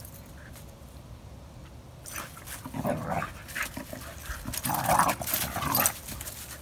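Two dogs at rough play, making dog noises and scuffling through dry leaves. The sound comes in two louder spells, about two and a half seconds in and again around four and a half to five and a half seconds in, the second one the loudest.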